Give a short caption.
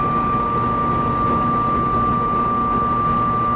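NYC Subway R160 train passing on elevated track.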